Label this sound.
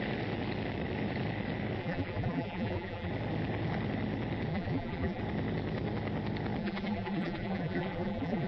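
engine drone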